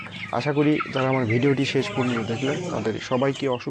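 A flock of broiler chickens clucking and calling, many birds overlapping without a break.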